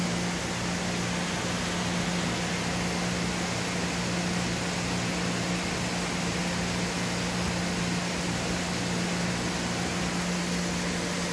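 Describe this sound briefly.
Main spindle of a Doosan Puma MX1600ST CNC mill-turn lathe running steadily at about 5,000 rpm, a constant low hum with machine whir.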